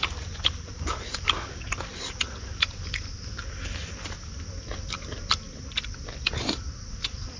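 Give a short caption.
A person biting and chewing roasted meat by mouth, with many small, irregular crunching clicks.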